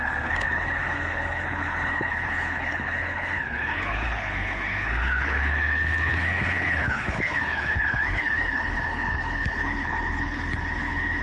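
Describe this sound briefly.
Side-loader garbage truck running with a steady high whine from its hydraulics while the automated arm picks up and empties a wheelie bin.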